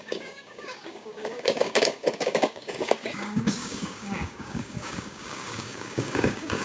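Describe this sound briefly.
A cardboard shipping box is being opened by hand, its top and flaps handled with scattered rustles and scrapes.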